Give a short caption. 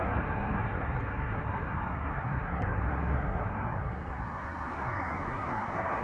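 Jet airliner engines on landing, loud and continuous: first a Boeing 767-300ER's turbofans through touchdown and rollout, with a whine that slowly falls in pitch.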